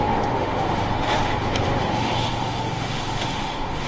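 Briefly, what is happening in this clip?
Steady machine hum with a constant high whine, and a few short knocks over it.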